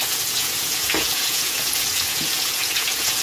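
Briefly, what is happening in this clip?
Battered cauliflower florets deep-frying in hot oil.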